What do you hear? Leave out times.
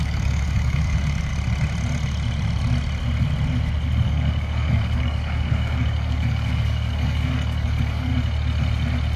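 Bolinder-Munktell tractor engine running steadily as it pulls a Rivière Casalis medium-pressure baler through windrowed hay, growing louder as it approaches.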